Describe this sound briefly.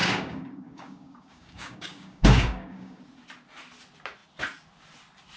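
Things being handled and set down by hand: a run of knocks and clatter.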